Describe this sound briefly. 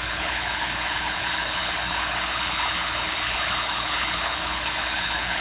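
Heat gun on its high setting blowing steadily, shrinking heat-shrink tubing over wire connectors.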